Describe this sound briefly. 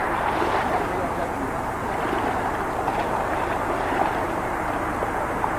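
Indistinct voices over a steady wash of outdoor noise, with occasional short sloshes and knocks from wading through shallow muddy water.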